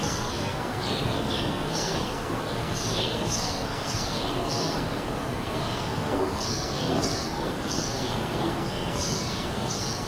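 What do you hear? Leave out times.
Songbirds chirping in quick repeated bursts over a steady low background noise.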